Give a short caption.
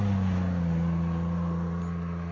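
Pickup truck engine running.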